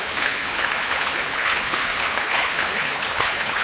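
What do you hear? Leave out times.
Audience applauding.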